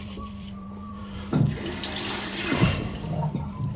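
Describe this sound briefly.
Straight razor scraping through two-day stubble on the neck and face in quick runs of short strokes.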